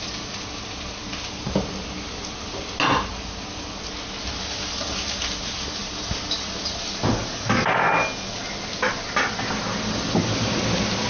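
Courgette, ginger and leek sizzling in hot oil in a wok as they are stir-fried, the sizzle growing stronger partway through. Sharp knocks and clanks of the utensil and pans against the wok come once early on and in a cluster later.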